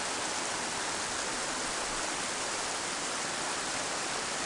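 Small mountain creek flowing steadily over rocks: an even, unbroken rush of water.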